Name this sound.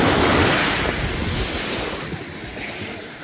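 waves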